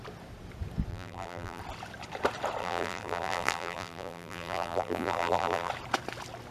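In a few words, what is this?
fish splashing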